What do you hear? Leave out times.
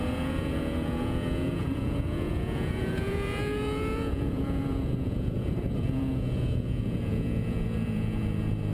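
Suzuki SV650S's 645 cc V-twin engine heard from an onboard camera at track speed, its revs rising and falling steadily through corners and gear changes.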